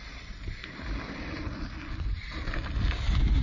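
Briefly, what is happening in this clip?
Wind buffeting an outdoor camera microphone: a hiss with uneven low thumps.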